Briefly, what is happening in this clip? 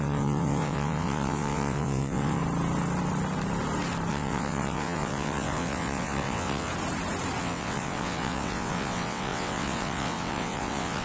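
Motorcycle engine running while riding, with wind rushing over the microphone.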